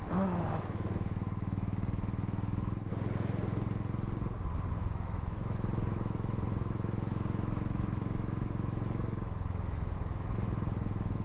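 Royal Enfield Thunderbird 350X's single-cylinder engine running steadily while the motorcycle cruises, heard from the rider's seat.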